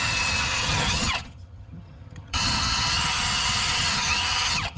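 Milwaukee Fuel Hole Hawg right-angle drill cutting a round hole through the wooden rim board in two long runs. Each run ends with the motor's whine falling as it winds down. A few sharp knocks come near the end.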